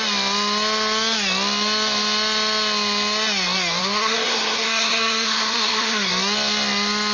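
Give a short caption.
Two-stroke chainsaw running at high revs while carving wood.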